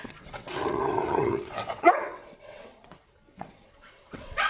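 A dog barking in short loud bursts during the first two seconds and again near the end, with a quieter stretch between.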